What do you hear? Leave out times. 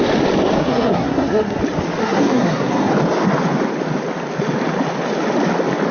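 Sea waves washing onto the shore, a steady rushing hiss, with some wind on the microphone.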